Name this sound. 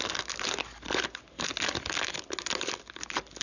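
plastic bag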